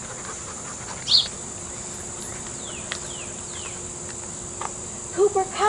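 Insects droning steadily in a continuous high-pitched buzz, with a few short, louder calls near the end.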